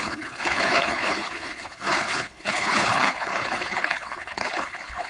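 Breathy hiss of helium being sucked out of a latex balloon's neck, in long draws broken by short pauses.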